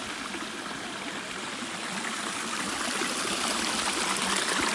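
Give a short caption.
Waterfall rushing.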